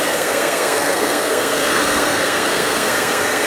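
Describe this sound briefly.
Handheld hair dryer running steadily, blowing air over a wet cockatiel chick's feathers to dry them.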